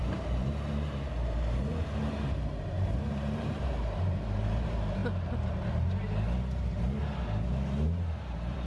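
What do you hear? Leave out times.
Nissan 240SX engine running at low speed, its revs rising and falling in repeated throttle blips as the car creeps up ramps into an enclosed trailer.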